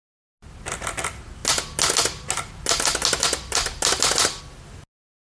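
Typing clicks like typewriter keys, struck in quick irregular runs: a few soft strokes at first, then louder strikes, stopping abruptly about four and a half seconds in.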